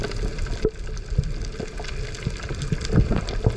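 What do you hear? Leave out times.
Underwater sound picked up by a submerged camera.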